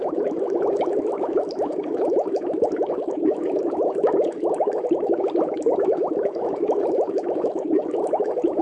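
Aquarium water bubbling steadily: a dense stream of small bubbles blipping in quick succession, without pause.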